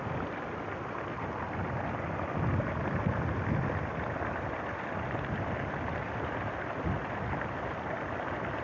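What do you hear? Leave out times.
Wind buffeting a camcorder's microphone outdoors: a steady rushing with uneven low gusty rumbles.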